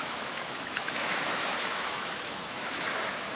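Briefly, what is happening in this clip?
Waves of a swollen monsoon river washing against a pebble bank.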